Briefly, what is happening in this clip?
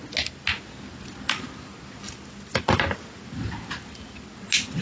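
Sharp, irregularly spaced clicks and taps, about seven of them, from small hand tools and phone parts being handled on a work surface during the phone restoration.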